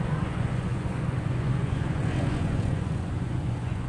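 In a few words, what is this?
vehicle engine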